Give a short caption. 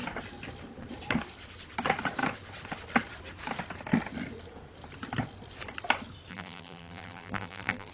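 Hands and a wadded cloth rubbing and pressing a black textured covering sheet down onto an MDF speaker cabinet: irregular scuffing and rubbing with many short, sharp clicks and taps.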